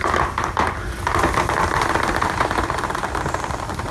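A few clicks, then a rapid fine crackle that fades away over about three seconds, as the tension is let off the stretched Mylar diaphragm of an electrostatic speaker panel.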